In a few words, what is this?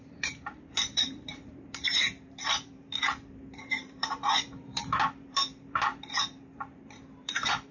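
spoon on pot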